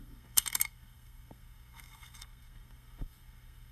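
A small ukulele saddle clattering against a perforated board: a quick run of sharp clicks with a bright ring about half a second in, then fainter clicks and a low knock near the end. Each material's click and ring is being listened to as a test of how the saddle sounds.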